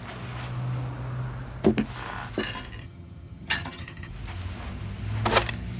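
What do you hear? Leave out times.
A low steady hum with a handful of scattered small clicks, knocks and brief rustles.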